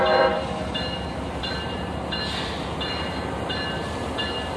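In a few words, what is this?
train horn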